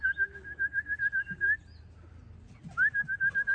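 A person whistling to call racing pigeons in to the loft trap: two long warbling whistles held on one pitch, each sliding up at the start, the second beginning about two and a half seconds in.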